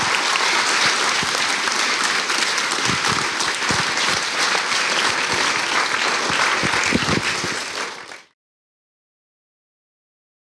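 Audience applauding, a steady dense clapping that fades out quickly and stops about eight and a half seconds in.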